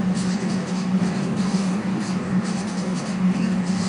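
Dry-erase marker writing on a whiteboard: faint, scratchy strokes over a steady low hum.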